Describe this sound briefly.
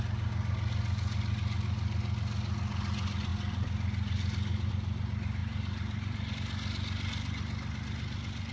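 A CN diesel locomotive hauling a double-stack container train passes at speed.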